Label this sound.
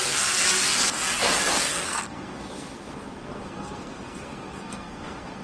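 electric drill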